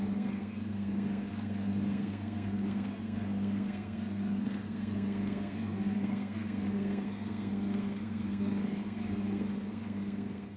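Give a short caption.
Metal lathe running and cutting a cast iron spacer.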